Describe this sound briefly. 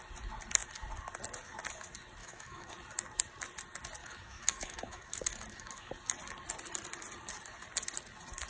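Two budgerigars eating from a dish of pellets: a steady stream of small, irregular clicks and crunches as their beaks peck at and crack the pellets.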